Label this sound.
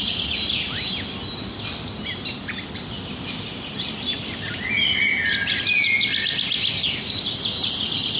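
birds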